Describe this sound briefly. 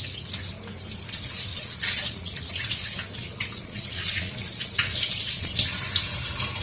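Tap water running into a stainless steel kitchen sink, splashing irregularly as a whole croaker fish is rinsed and rubbed clean by hand under the stream.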